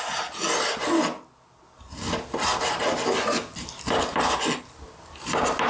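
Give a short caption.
A chef's knife slices through a raw salmon fillet and dices it into cubes on a cutting board.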